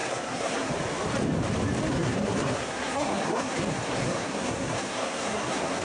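Steady wash of swimmers splashing through butterfly strokes, mixed with wind on the microphone. A louder swell comes about one and a half seconds in and eases off within a couple of seconds.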